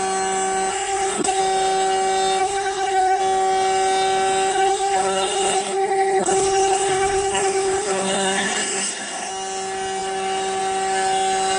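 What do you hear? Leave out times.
Combination woodworking machine running with a steady motor hum, its table saw blade ripping a pine pallet board along a tapered line.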